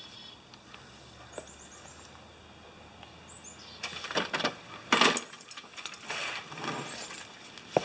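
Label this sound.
handling knocks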